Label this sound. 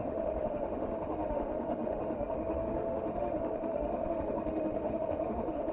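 motorcycle engine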